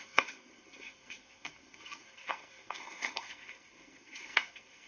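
Light taps and clicks of a sponge dauber dabbing ink onto a cardstock box while the box is turned in the hands, scattered and irregular, the sharpest about half a second in and near the end.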